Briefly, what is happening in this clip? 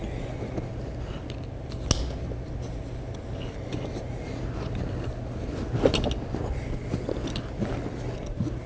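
Plastic side-release buckles and nylon pack straps being handled: a few sharp clicks.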